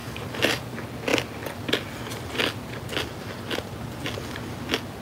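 A person chewing a crunchy puffed snack cake with their mouth, giving a faint crunch about every two-thirds of a second.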